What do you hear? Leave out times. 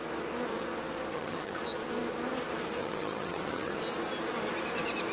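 Honey bees buzzing steadily at a hive entrance as workers fly in and out.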